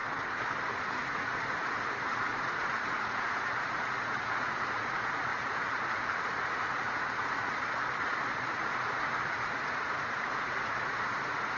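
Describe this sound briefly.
Small waterfall pouring over boulders close by: a steady, loud rush of falling and splashing water that does not change.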